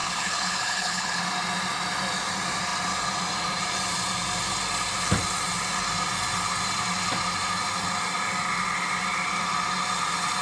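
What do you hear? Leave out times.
Steam locomotive hissing steadily as it blows off steam.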